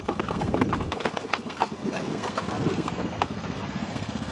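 Horses walking on a dry dirt and sand trail, their hooves making an uneven clip-clop of many strikes.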